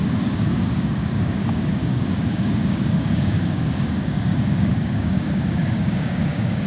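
Steady, low rumbling seaside ambience of the sea and wind, unchanging throughout.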